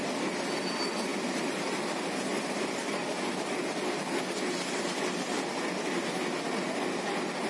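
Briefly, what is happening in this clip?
Diesel locomotive engine running steadily, with sharp blasts of compressed air hissing from the air brake hoses as they are connected.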